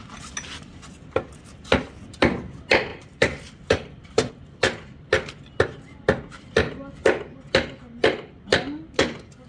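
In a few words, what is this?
woodworking tool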